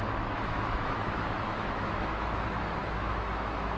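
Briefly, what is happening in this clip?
Electric fan running steadily: an even rush of air with a low motor hum underneath.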